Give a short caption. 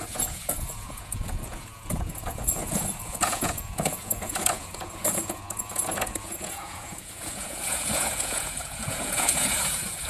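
An elephant playing with a rubber tyre hung from a wooden post: irregular knocks and scuffs as she pushes and kneels into it.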